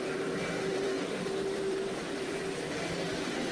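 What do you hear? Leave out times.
Upright vacuum cleaner running steadily as it is pushed over dirty carpet, a constant motor hum with crackling as it picks up grit and debris.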